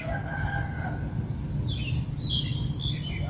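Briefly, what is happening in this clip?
Many small birds chirping and twittering over a steady low rumble.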